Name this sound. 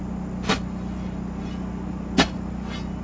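digging bar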